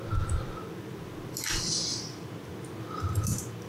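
A few faint computer clicks, mouse and keyboard, about three spread out over quiet room tone.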